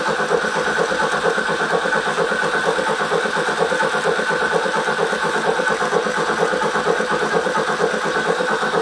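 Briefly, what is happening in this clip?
Garden-railway model steam locomotive running steadily on a roller test stand, its motor, gearing and spinning wheels making a continuous mechanical whir.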